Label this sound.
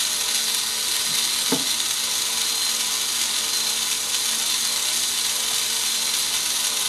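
room tone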